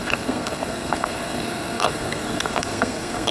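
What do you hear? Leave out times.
Underwater sound through a camera housing: irregular sharp clicks and knocks over a faint steady hum.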